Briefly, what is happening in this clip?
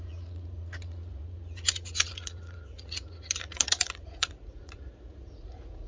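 Camp-chair frame poles clicking and clacking into their plastic hubs as the frame is snapped together.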